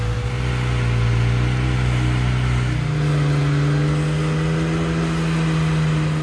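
Jeep Wrangler JL engine running at steady revs. Its pitch steps up about two and a half seconds in, holds, then drops sharply and climbs again near the end.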